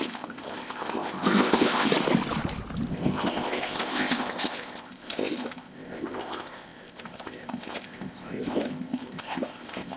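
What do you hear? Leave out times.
Water splashing and sloshing in irregular bursts in a shallow stream, from a hooked coho salmon thrashing at the surface while the angler wades toward the bank to beach it.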